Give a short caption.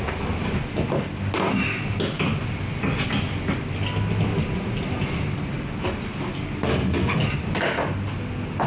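Scattered knocks, taps and rustles as Kilmat sound-deadening mat is handled and laid onto a school bus's metal engine compartment cover, with a few longer, louder handling sounds among them.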